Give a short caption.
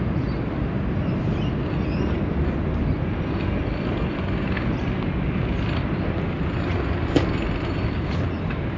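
Steady low rumble of distant city traffic.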